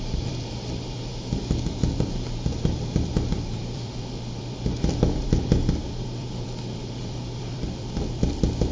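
Ballpoint pen writing Japanese characters on paper: soft, irregular scratches and small taps of the pen tip in clusters, over a steady low hum.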